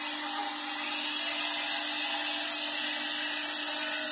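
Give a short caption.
Large vertical band saw running and cutting a long wooden plank lengthwise: a loud, steady whirring noise with a high whine and a low hum.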